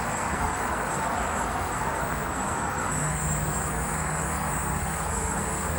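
Steady ambient background noise with a high, even trill that gets louder about three seconds in, joined at that point by a low hum.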